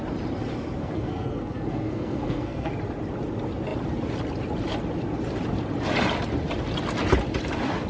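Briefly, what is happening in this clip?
Laundry being hand-washed in a plastic tub of water: water sloshing and splashing as wet clothes are kneaded and lifted, over a steady background hiss.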